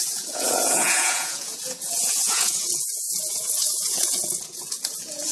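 Chicken pieces sizzling on a hot grill grate, a steady crackling hiss, as lemon juice is squeezed over them onto the hot metal. The sizzle dips briefly about three seconds in.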